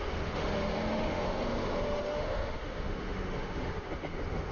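KTM 1290 Super Adventure's V-twin engine accelerating in third gear, its note rising steadily for the first two to three seconds and then levelling off, over heavy wind noise.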